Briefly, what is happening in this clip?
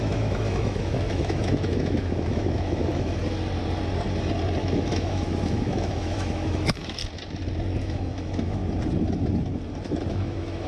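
Dirt bike engine under way on a trail.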